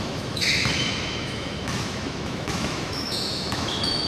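Basketball being dribbled on a hardwood gym floor, a few sharp bounces about a second apart, with short high-pitched squeaks of sneakers on the court.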